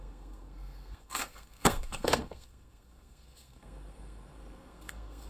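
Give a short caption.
Small hand tools handled on a wooden workbench.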